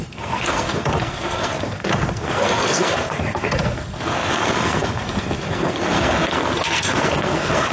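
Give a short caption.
A sailboat's sail being hoisted by hand: the halyard rasps through its blocks in repeated pulls while the loose sail flaps.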